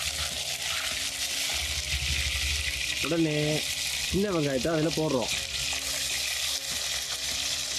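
Curry leaves and then small shallots sizzling in hot oil in a clay pot, a steady spitting hiss that cuts off suddenly near the end.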